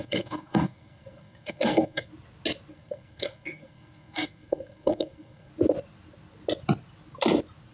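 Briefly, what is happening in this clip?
Hand screwdriver turning a screw to tighten the plastic battery hold-down cover in a ride-on toy car: a string of short clicks at irregular intervals.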